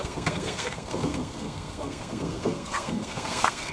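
Wind rumbling on the microphone of a camera aboard a small boat, a steady low buffeting, with faint water and boat noise beneath.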